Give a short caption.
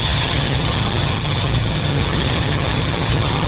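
Freefall wind rushing over the camera's microphone at skydiving speed: a loud, steady rush.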